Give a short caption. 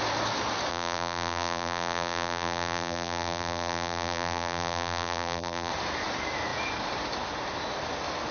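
Gauge 1 model locomotive and wagons running along garden track, wheels rumbling and clicking on the rails.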